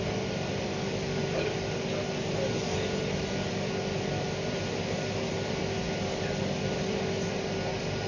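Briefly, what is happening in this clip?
Interior running noise of a Queensland Rail EMU electric multiple unit under way: a steady rumble of wheels on rail and a low hum, with a constant whine from the traction equipment.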